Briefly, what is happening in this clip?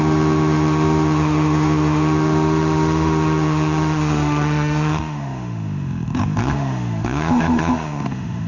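Honda CRF230F's air-cooled single-cylinder four-stroke engine held at high revs through a burnout, the rear tyre spinning on pavement to burn off the old Dunlop. The revs dip briefly a few times.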